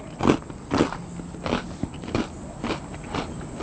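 A person chewing a mouthful of crunchy Kellogg's Tiger Paws cereal snack pieces: a series of faint crunches, about two a second.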